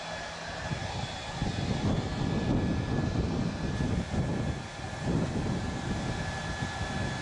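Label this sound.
hair dryer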